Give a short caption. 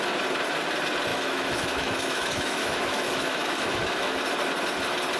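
Electric DC motor of a converted chipper shredder running steadily, spinning the shredder rotor at about 1150 RPM on 12 volts during a first low-voltage battery test.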